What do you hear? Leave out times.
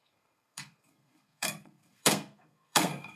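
A hammer forging a steel knife blade on a railroad-track anvil.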